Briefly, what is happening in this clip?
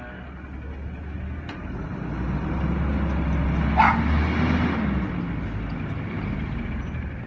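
Garbage truck's diesel engine running at a low rumble as it pulls up and waits, with scattered mechanical clicks and knocks.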